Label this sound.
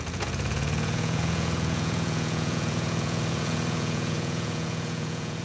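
boat engine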